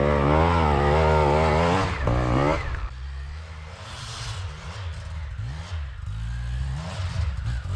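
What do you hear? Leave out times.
Beta RR 300 two-stroke enduro motorcycle engine revving hard.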